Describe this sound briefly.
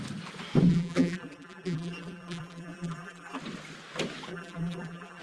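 A canoe being lowered from the shoulders and set down on a rocky lakeshore: irregular knocks and scrapes of the hull against stones.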